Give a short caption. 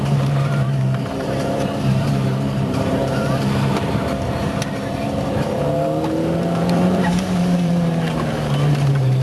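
A Cosworth-engined car's engine driven hard on a circuit. Its pitch climbs steadily through each gear and drops sharply at every gear change, several times over.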